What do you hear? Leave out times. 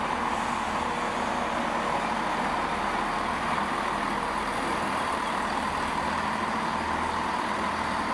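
A CrossCountry Class 170 Turbostar diesel multiple unit runs through the station, its underfloor diesel engines and wheels on the rails making a steady drone.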